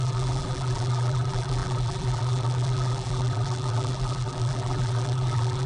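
Steady electrical hum with a constant hiss and a few faint steady higher tones: background noise on an otherwise silent screen-recording soundtrack.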